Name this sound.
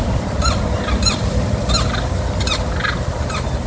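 limpkin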